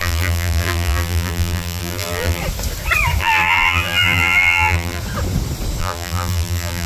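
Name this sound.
rooster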